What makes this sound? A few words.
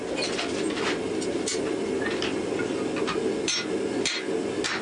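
hammer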